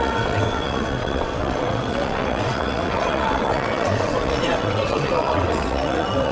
Budapest, Vorosmarty Square, Christmas Fair 2010
Váci St, Hungary, 26 November 2010, 16:48